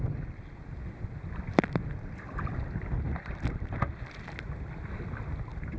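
Strong headwind rumbling and buffeting on the microphone, with choppy sea splashing around a kayak as it is paddled. There are sharp splashes about one and a half seconds in and again around three and a half seconds in.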